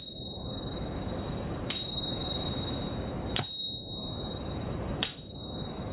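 Tingsha, a pair of small hand cymbals joined by a cord, struck together four times about every second and a half to two seconds. Each strike gives a bright, high ring that slowly fades.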